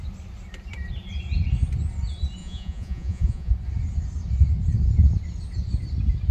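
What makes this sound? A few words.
birds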